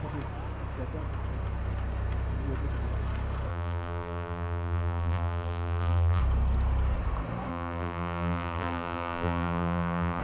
Berlin: Vermessungspunkt Friedelstraße / Maybachufer - Klangvermessung Kreuzkölln ::: 04.06.2010 ::: 00:13